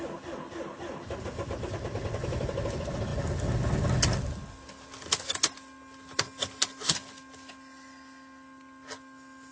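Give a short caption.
2005 Mercedes Vito's OM646 four-cylinder common-rail diesel being cranked by the starter at about −28 °C on an old, weak battery. There are three long cranking attempts, each growing louder before it stops, with clicks in the pauses between them.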